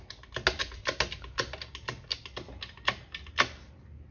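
Shop press forcing a rubber-metal bushing out of a Honda Accord control arm: about a dozen sharp, irregular metallic clicks and ticks as the part is loaded and moves, the loudest a little after three and a half seconds in, then they stop.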